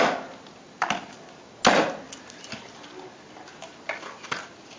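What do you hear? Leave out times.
A baton pounding on a Siddha khukuri's blade to drive it through a knot in a log of wood.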